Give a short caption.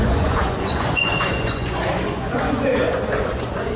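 Table tennis rallies: celluloid/plastic balls clicking off the tables and rubber-faced bats in quick exchanges, from several tables in play at once.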